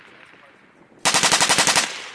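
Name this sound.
machine gun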